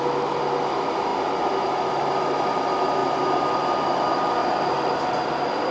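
Class 390 Pendolino electric train pulling slowly away: a steady rush of cooling fans with a thin electric whine from its traction equipment, a faint tone starting to rise near the end.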